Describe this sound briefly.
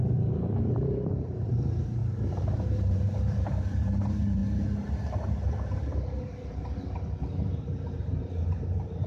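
Pickup truck's engine running and its road noise, heard from the open cargo bed as it drives.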